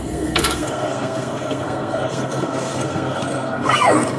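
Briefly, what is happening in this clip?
Steady low drone of a cheap Chinese 2 kW diesel heater running.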